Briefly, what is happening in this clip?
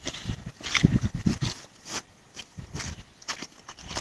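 Footsteps of rubber boots on wet grass and soft ground: a string of short, uneven thuds with rustling of grass.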